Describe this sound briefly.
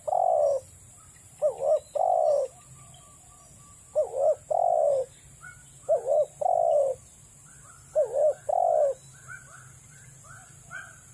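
Dove cooing.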